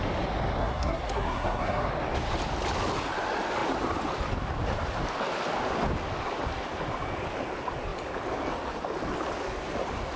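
Wind buffeting the microphone over the wash of small breaking waves and surf, a loud, steady noise with a deep rumble.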